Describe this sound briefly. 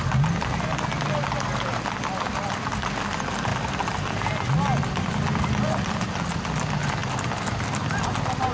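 Many horses' hooves clip-clopping on an asphalt road as a line of riders passes at a walk, a dense, steady patter of hoofbeats.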